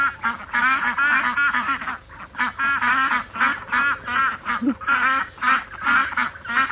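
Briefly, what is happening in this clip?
A flock of Indian Runner ducks quacking constantly, many calls overlapping into a continuous chatter.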